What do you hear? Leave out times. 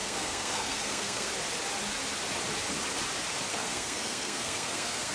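Steady rush of flowing water in the elephants' pool.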